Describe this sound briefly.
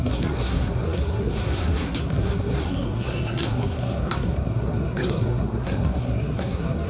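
Eating sounds: a person biting and chewing crispy roti prata, with irregular crunchy clicks and mouth smacks. A faint steady hum runs underneath.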